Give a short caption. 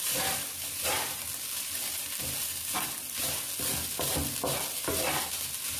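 Wooden spatula stirring and scraping fried rice around a honeycomb-textured stainless-steel wok in repeated strokes, over a steady frying sizzle.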